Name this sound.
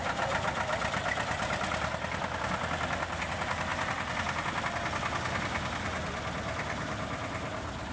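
tractor engine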